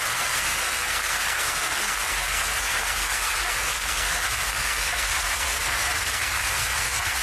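Steady applause from a studio audience, over a low, steady rumble.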